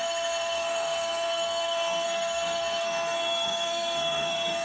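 Football stadium crowd celebrating a goal, under a loud, steady drone of several held pitches that does not change.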